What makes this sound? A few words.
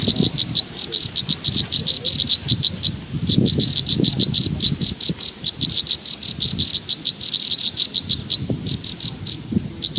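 animal calls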